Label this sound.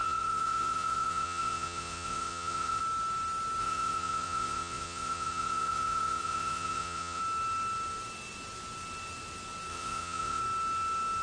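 loudspeaker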